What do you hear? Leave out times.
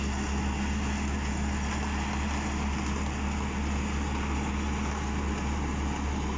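Diesel engine of a hydraulic excavator running steadily at close range, a constant low drone, with a bulldozer working nearby.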